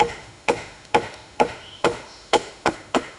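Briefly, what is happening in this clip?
Rapid chopping.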